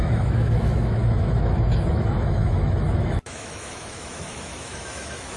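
Storm wind buffeting the microphone with driving rain, a loud low rumbling rush. About three and a half seconds in it cuts off abruptly to a quieter, steady hiss of wind and rain.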